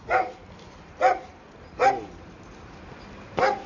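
A dog barking: four short single barks about a second apart, with a longer pause before the last one.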